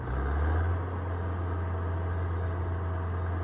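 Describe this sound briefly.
The engine of a JLG 400S telescopic boom lift runs steadily while the boom is operated and raised.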